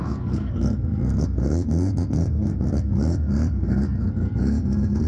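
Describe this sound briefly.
Mazda rotary engine held at high revs during a tyre-smoking burnout, the pitch bouncing up and down.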